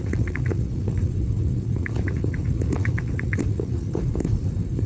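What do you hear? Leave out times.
Fingers tapping out text on a smartphone's touchscreen keyboard: quick, irregular runs of light clicks and ticks.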